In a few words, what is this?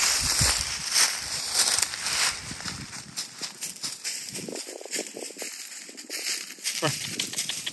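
footsteps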